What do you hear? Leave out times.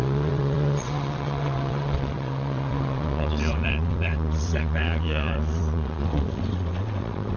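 Mitsubishi Lancer Evolution VIII's turbocharged four-cylinder engine under hard acceleration, heard from inside the stripped cabin. The pitch climbs through each gear and drops at each upshift.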